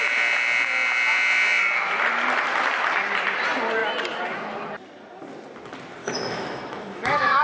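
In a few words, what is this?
buzzer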